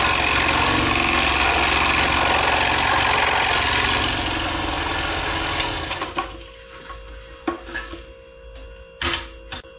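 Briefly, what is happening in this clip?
Performax scroll saw running and cutting a cedar fence picket.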